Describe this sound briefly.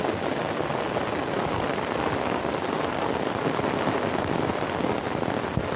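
Heavy rain falling steadily on shallow floodwater, mud and water-hyacinth leaves, a dense even hiss of drops.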